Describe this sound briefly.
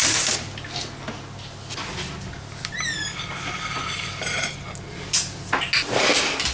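Kitchen handling sounds: a pizza slice lifted off a baking sheet with a metal server and set on a ceramic plate, with scattered knocks, clatter and scraping.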